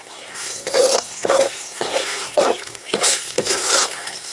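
Metal ladle stirring thick halwa batter in an aluminium pan, scraping the pan in irregular strokes about twice a second, starting about half a second in; steady stirring keeps the halwa from catching on the bottom.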